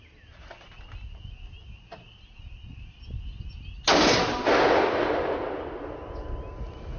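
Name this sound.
rifle shot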